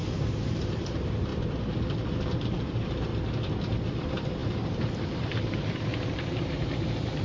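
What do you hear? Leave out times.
Automatic car wash heard from inside the car's cabin: water spraying and cloth brushes washing over the windshield, over a steady low rumble with a constant hum.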